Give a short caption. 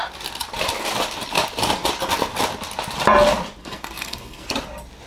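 Aluminium foil crinkling and rustling as it is unwrapped from a plate of food, with a few sharper knocks of the plate against a glass baking dish.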